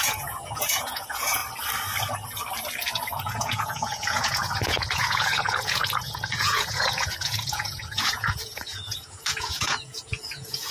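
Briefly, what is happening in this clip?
Chicken curry simmering in an iron kadai, bubbling and popping steadily, with occasional clinks of metal utensils.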